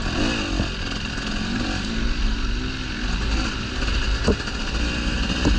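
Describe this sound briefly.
Dirt bike engine running on a singletrack trail, its pitch rising and falling with the throttle, with scattered knocks and clatter from the bike over the ground.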